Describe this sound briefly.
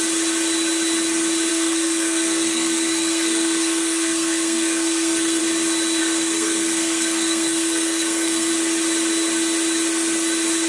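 A small electric motor running at a constant speed: a steady high hum over an even hiss, with no change in speed or load.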